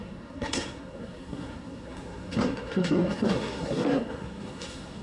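Plastic trays of an Excalibur food dehydrator knocking and scraping as a loaded tray is slid into the machine: a light click about a second in, then a cluster of clattering knocks around the middle.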